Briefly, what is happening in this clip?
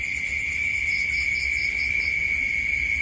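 Night ambience: a steady high-pitched insect drone.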